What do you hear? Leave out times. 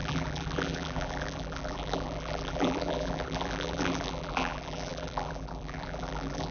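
Wet concrete grout sloshing and pouring out of plastic buckets into a form.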